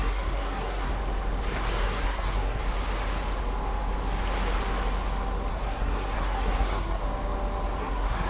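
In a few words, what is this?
waves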